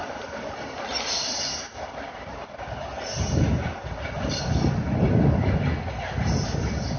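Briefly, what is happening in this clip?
Steel wheels of a departing double-deck passenger train squealing on and off as the coaches roll around a curve.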